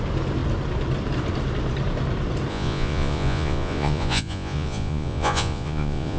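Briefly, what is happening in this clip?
Steady background noise of a rainy city street, with a low hum running under it. A few short sharp knocks and clicks stand out.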